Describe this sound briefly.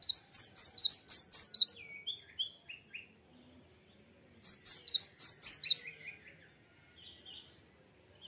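Cinereous tit singing.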